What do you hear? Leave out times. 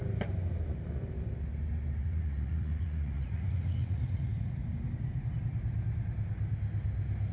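Several cars driving slowly past one after another, their engine sounds swelling and fading as each goes by.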